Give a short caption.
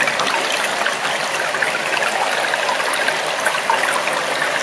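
Forest stream flowing.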